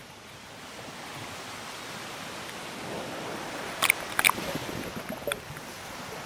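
Seawater sloshing and bubbling against a camera in a waterproof housing as it rides the surface and goes under, the water noise growing louder, with two sharp clicks about two-thirds of the way through.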